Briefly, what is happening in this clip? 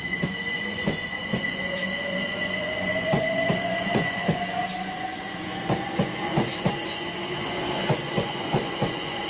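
London Overground Class 378 electric multiple unit running past along the platform: steady high-pitched whine from the traction equipment.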